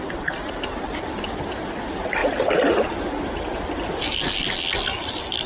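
River water trickling and gurgling faintly, with scattered small clicks, a brief louder patch about two and a half seconds in, and a short rush of noise about four and a half seconds in.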